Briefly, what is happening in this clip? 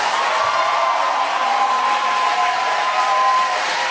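Audience applauding in a reverberant recital hall, starting abruptly as the piano stops.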